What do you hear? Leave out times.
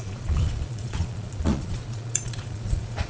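A metal fork stirring and lifting saucy instant ramen noodles in a ceramic bowl: faint wet squishing with a few light clicks of the fork against the bowl.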